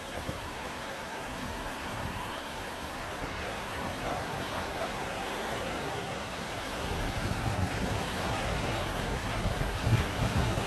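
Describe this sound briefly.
Small sea waves breaking and washing on a sandy beach.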